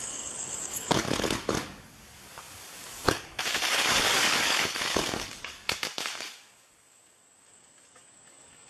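Sony Fireworks 'Volcano' 30-shot firework cake firing all its shots at once instead of in sequence, a fault the owner puts down to an old product. A hissing rush with sharp bangs, loudest and densest with crackling about three and a half to five and a half seconds in, dying away about six and a half seconds in.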